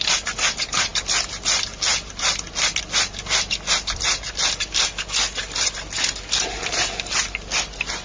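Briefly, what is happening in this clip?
Hand trigger spray bottle squirting chemical copper-plating solution onto a lacquered clay figure.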